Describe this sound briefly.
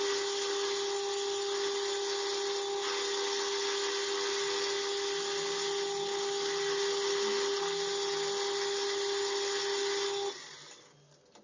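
Metal lathe running and cutting an Ergal aluminium bar: a loud, steady whine with the hiss of the tool peeling off aluminium chips.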